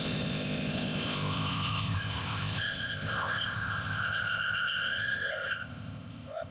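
A 350 small-block Chevy V8 held at high revs during a burnout, the rear tires spinning and squealing on the pavement. The revs dip briefly about two seconds in, the tire squeal is loudest in the middle, and the engine comes off the throttle near the end.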